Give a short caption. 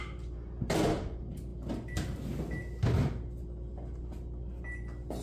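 Microwave oven keypad beeping as its buttons are pressed.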